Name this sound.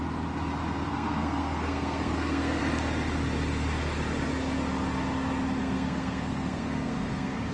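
engine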